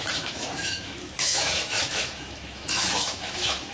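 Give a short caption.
Steel ladle scraping and clanking against a wok as whole crabs are stirred through a thick masala, with the crab shells knocking against the pan. The clatters come irregularly, in clusters, over a faint low hum.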